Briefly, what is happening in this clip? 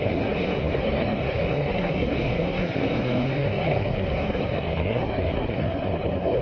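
Steady drone of a light aircraft's engine mixed with heavy wind rush, picked up by a camera mounted on the plane's tail.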